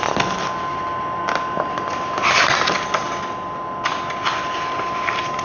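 Pages of a paperback picture book being turned and the book handled: a run of short paper rustles and light taps, the loudest about two and a half seconds in.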